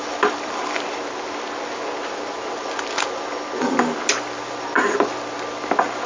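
Plastic spoon stirring dough strips in thick, slowly boiling milk in a stainless steel pot: soft squelches and a scatter of light knocks of the spoon against the pot, most of them in the second half.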